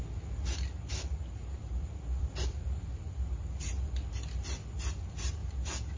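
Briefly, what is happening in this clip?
Aerosol can of enamel spray paint hissing in many short, irregular bursts as a top coat is sprayed onto a mower deck, over a steady low rumble.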